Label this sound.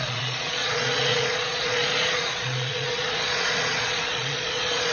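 vacuum cleaner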